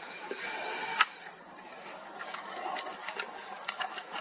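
Camera handling noise from filming by hand. A faint hiss is broken by one sharp click a little over a second in, followed by scattered light clicks and ticks.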